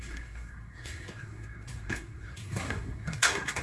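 Handling noise as a metal hood ornament is picked up and moved: a few sharp knocks and clicks, the loudest in the last second, over a low steady hum.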